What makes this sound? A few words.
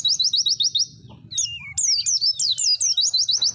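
white-eye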